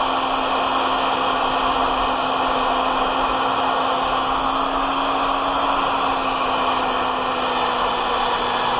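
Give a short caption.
Magnetic drill press motor running steadily as a Walter HSS split-point twist bit cuts dry, without lubricant, into a hardened SAE 4140 steel hammer head. The bit is under load and throwing off curled steel chips.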